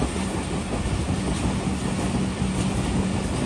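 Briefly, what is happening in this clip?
Passenger train running along the track: a steady rumble of wheels on rail, with a steady low hum underneath.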